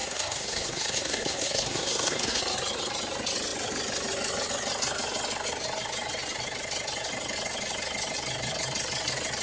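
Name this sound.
diesel engine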